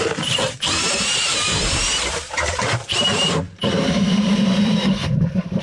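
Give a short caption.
Shovel repeatedly chopping into and scraping hard-packed snow, a long run of crunching strikes and scrapes.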